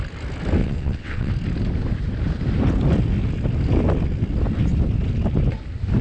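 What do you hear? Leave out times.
Mountain bike riding downhill over a loose gravel trail: tyres crunching over stones and the bike rattling and knocking over bumps, under heavy wind buffeting on the action camera's microphone.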